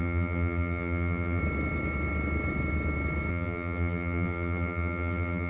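Steady drone heard from inside a flying helicopter: a deep hum of rotor and engines with a constant high whine above it.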